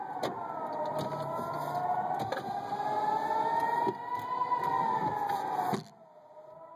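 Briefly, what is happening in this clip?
Civil-defence warning sirens wailing slowly up and down, sounding a rocket alert.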